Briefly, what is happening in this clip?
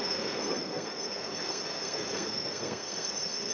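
Freight train cars rolling past: steady high-pitched wheel squeal over the rumble of steel wheels on rail.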